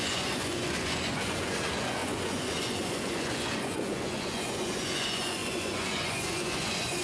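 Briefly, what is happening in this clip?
Union Pacific GE ES44AC locomotive's air horn sounding with short breaks.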